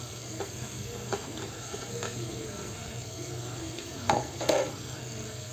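Diced vegetables, ham and chicken frying with a steady low sizzle in a nonstick wok, with a few soft clicks. A couple of louder knocks and scrapes of the spatula in the pan come about four seconds in, as stirring starts.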